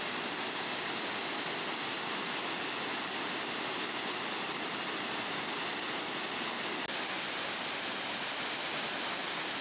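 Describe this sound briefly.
Water pouring down rocky cascades and over a stone weir, a loud, steady rushing.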